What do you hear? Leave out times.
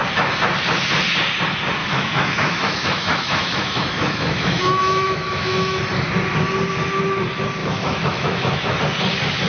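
A steam-hauled train of wooden passenger coaches rolling past, a dense steady clatter of wheels on the rails.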